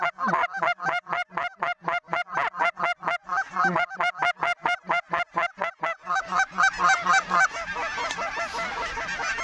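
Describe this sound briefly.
Snow goose calls.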